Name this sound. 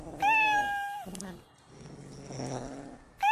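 cat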